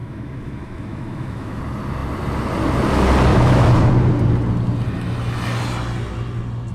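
A motor vehicle passes close by: its engine hum and noise swell to a peak about halfway through, then fade away.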